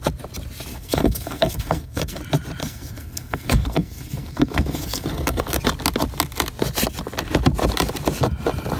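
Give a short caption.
Handling noise from a car's cabin air filter and its plastic housing.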